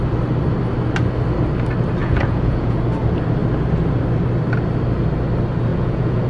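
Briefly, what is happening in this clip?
Scattered small clicks and taps of metal bolts and nuts being fitted into a motorcycle's plastic beak support bracket and fairing panels, over a steady low hum.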